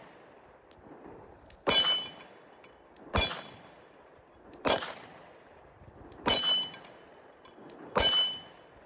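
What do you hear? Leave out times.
Slow pistol fire from handguns, a 9 mm Glock 48 among them.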